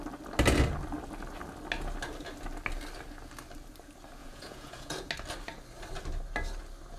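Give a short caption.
Chicken pieces simmering in broth in an open pan, bubbling steadily with many small pops.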